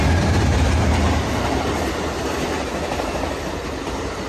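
Passenger train passing: the low rumble of the lead GE P42 diesel locomotives is loudest for the first second or so, then gives way to the steady, slowly fading noise of the double-deck Superliner cars rolling by on the rails.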